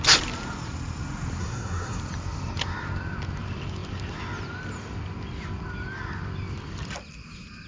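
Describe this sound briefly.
Crows cawing and other birds calling again and again in the background.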